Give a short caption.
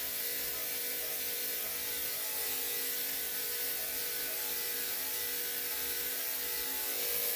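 Electric dog grooming clippers running steadily, a motor hum with a hiss above it, as the matted coat is shaved off.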